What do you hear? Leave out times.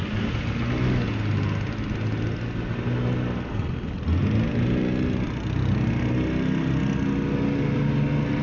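Small tiller-steered outboard motor running on a boat under way, its pitch rising and falling several times as the throttle changes, over a steady rush of water and wind.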